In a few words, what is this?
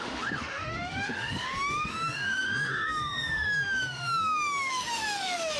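siren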